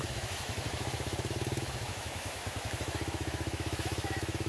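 Motorcycle engine running at low speed with a steady, rapid, even pulsing, easing off briefly about two seconds in and then picking up again.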